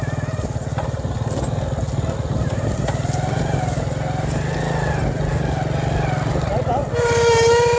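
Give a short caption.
Small motorcycle engine running steadily at low speed along a rough dirt track.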